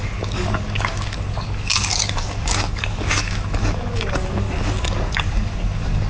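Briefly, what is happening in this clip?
Close-miked crunching and chewing of thin fried potato chips.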